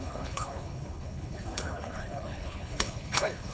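Sharp knocks of a sepak takraw ball being kicked back and forth in a rally, about five over the few seconds, two of them close together near the end. Faint chatter of onlookers underneath.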